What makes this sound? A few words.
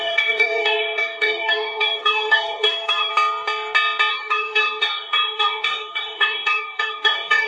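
bell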